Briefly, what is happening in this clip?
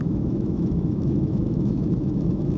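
Steady rumble of a Boeing 737-900's CFM56-7B engines and airflow heard inside the passenger cabin during the climb after takeoff. It stays even throughout, deep and without breaks.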